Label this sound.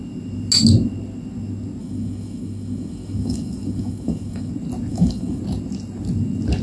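room tone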